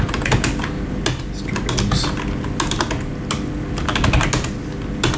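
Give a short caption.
Computer keyboard typing: a quick, irregular run of key clicks as lines of code are entered, over a steady low hum.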